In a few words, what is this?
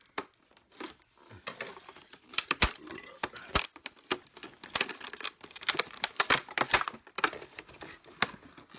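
plastic packaging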